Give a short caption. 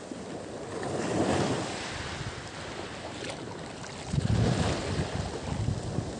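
Small surf breaking and washing up the shoreline, swelling and fading in slow surges.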